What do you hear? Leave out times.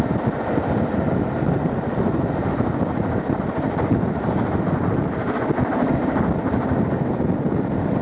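Steady rumble of a steam-hauled passenger train running along the line, heard from inside a coach with wind rushing at the window.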